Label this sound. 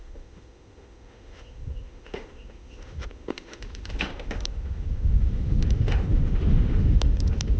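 wind noise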